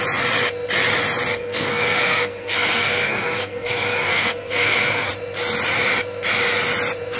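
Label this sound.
spray can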